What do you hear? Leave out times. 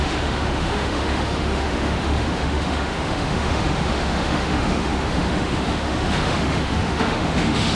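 Rollover car wash gantry working over a pickup truck: spinning soft-cloth brushes and water spray make a loud, steady rushing noise over a low machine hum. The hiss changes in tone a few times as the sprays shift.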